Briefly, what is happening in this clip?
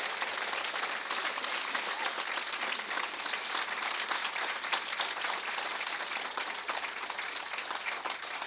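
Audience applause: many people clapping together in a dense, steady patter.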